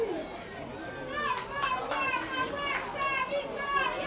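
Children shouting and calling out in high voices: a run of short, quick calls from about a second in, over a murmur of other voices.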